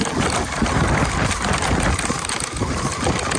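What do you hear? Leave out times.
Toy RC monster truck driving over loose rocks and gravel, with irregular crunching and rattling from its wheels and plastic body. Wind rumbles on the microphone throughout.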